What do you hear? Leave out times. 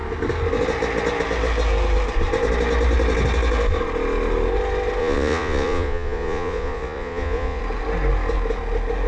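Dirt bike engine running at trail speed, its pitch wavering as the throttle is worked over rocky ground.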